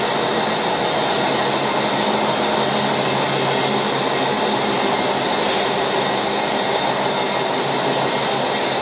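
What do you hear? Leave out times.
Commuter train running, heard from inside the carriage: a steady rumble of wheels on rail with a thin, steady high whine.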